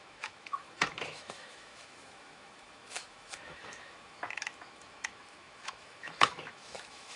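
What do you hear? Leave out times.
Scattered light clicks, taps and short crinkles of hands working craft materials, a packing-foam disc edged with blue material and a hot glue gun, with quiet room tone between.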